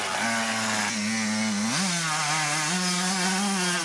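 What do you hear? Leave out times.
Kawasaki KX80's two-stroke single-cylinder engine revving hard as the dirt bike is ridden, its pitch climbing through each gear and dropping at the shifts.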